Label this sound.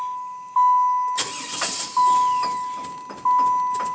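car starter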